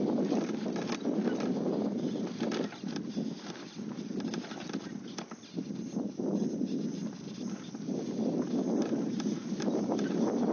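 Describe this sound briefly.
Steady crunching and clattering of loose stones from travel over a rough, rocky dirt track, with many small irregular knocks.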